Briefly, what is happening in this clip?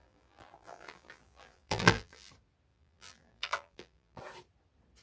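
Short clicks and knocks from handling a disc and a disc player's tray as the disc is set in and the player is closed.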